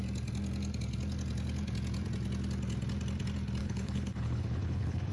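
Suzuki Hayabusa's inline-four engine running steadily, exhausting through a Yoshimura silencer held by hand on the exhaust outlet. It grows slightly louder and deeper about four seconds in.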